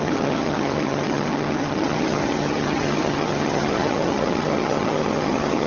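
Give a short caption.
Ship's engine room machinery running: a loud, steady, even noise with a faint steady hum in it.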